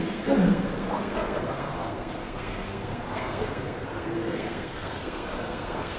Bremen, Hauptbahnhof, main station - station walk
walking through Hauptbahnhof Bremen
(Sony PCM D50, Primo EM172)
Bremen, Germany, 1 May 2018